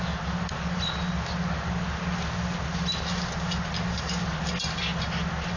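Wolfdogs nosing and pawing a plastic bowl on dry leaves: scattered rustling and light ticks, with two sharp knocks, one about half a second in and a louder one about four and a half seconds in, over a steady low hum.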